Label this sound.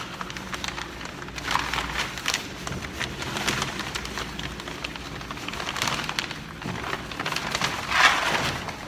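plastic sheeting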